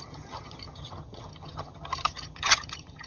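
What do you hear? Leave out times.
Handling noise while a fish is being weighed in a wet weighing sling: irregular light clicks and crackles.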